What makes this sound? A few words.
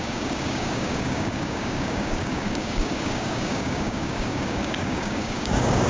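ocean surf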